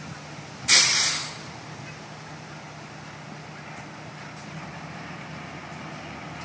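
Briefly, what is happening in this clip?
Isuzu fire truck's diesel engine idling steadily.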